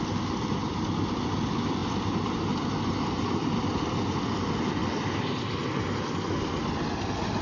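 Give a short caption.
Yanmar AW70V rice combine harvester running steadily while it cuts rice: its diesel engine together with the cutting and threshing machinery.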